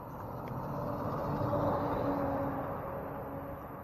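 A motor vehicle going by, its engine hum swelling to a peak about halfway through and then fading away.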